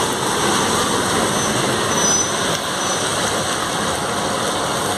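Heavy rain falling onto a flooded sidewalk: a steady, even hiss of drops striking standing water.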